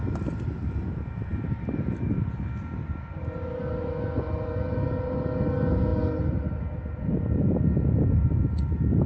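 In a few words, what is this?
freight train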